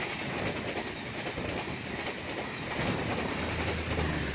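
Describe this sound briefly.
Passing express train.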